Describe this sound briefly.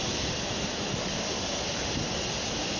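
Steam locomotive 45699, an LMS Jubilee class 4-6-0, standing at the platform with escaping steam hissing steadily, a low rumble beneath.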